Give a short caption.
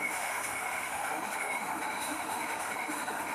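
Engine-driven grass chopper (chaff cutter) running and chopping fodder grass stalks as they are fed into its hopper, making a loud, steady mechanical noise.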